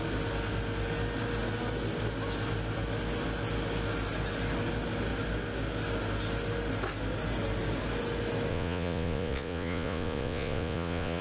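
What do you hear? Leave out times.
Diesel engines of a Wacker Neuson EW 100 wheeled excavator and a Kubota KX085-5 midi excavator running steadily while their hydraulics work the arms and a hydraulic sweeper brush, with a steady hum over the engine drone.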